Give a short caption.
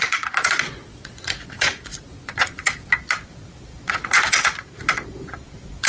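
Diecast metal model cars and their boxes being handled: scattered clicks, taps and small rattles.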